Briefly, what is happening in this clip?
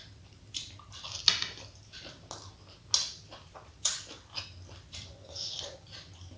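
Close-miked chewing of soft steamed vegetable momos.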